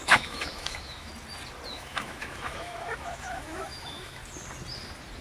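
Chickens clucking faintly, with a few short high chirps and one sharp click under half a second in.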